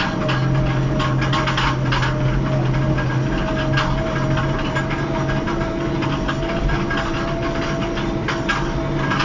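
New Holland TD110 tractor's diesel engine running steadily under load while pulling a cultivator, heard from inside the cab, with frequent short rattling knocks over the engine's hum.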